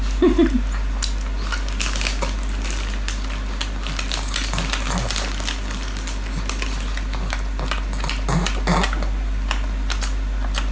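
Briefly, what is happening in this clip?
Small Shih Tzu chewing a piece of soft bread: scattered wet mouth clicks and smacks.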